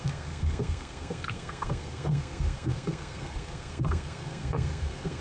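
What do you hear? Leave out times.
Sun Dolphin kayak on the water: irregular knocks and small splashes of the paddle and water against the plastic hull, over a low steady rumble.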